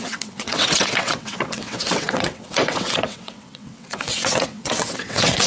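Rustling and crinkling of a folded paper poster being opened out and handled: a run of irregular sharp crackles, with a short lull about halfway through.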